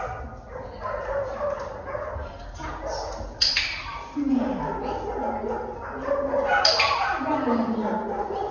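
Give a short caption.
A dog barking in a large, hard-walled room.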